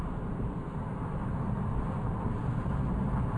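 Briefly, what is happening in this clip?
Steady road noise of a car driving, heard from inside the cabin: a low rumble of engine and tyres with some hiss.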